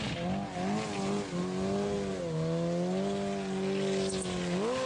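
Suzuki Hayabusa's inline-four engine revved hard during a burnout, the rear tyre spinning on the pavement. The revs rise and fall a few times, are held nearly steady for about three seconds, then drop and blip again near the end.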